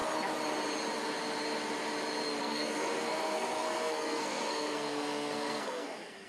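Riccar upright vacuum cleaner running steadily on carpet, with a high whine over its motor hum. About five and a half seconds in it is switched off and the motor winds down, its pitch falling as it fades.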